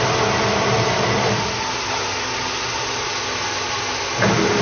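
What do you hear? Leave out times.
Steady mechanical hum of a running semiconductor wet-bench cleaning machine, with several steady tones.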